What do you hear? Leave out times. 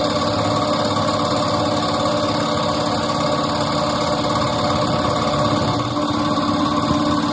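A machine's motor running at a steady speed with a constant hum.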